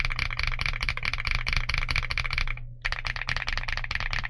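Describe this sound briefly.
A KiiBOOM Loop65 mechanical keyboard with KiiBOOM Matcha Latte linear switches and dye-sub PBT Cherry-profile keycaps being typed on. Short clusters of keystrokes come first.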